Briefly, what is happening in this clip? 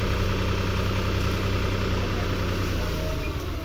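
Tractor's diesel engine running steadily, driving the hydraulics that tip the loaded trailer bed.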